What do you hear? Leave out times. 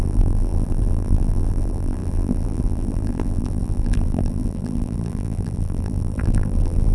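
Steady low rumble of a car's engine and tyres heard from inside the cabin while driving slowly in traffic, with a few faint clicks.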